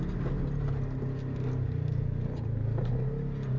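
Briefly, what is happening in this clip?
Polaris RZR side-by-side engine running at driving speed over a rough, rocky trail, its note rising and falling with the throttle.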